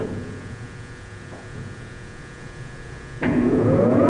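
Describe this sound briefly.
Victor 24120G engine lathe's geared headstock running at speed with a steady multi-tone whine.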